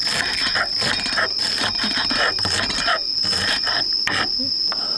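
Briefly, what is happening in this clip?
Insects chirring without a break in a steady high-pitched tone.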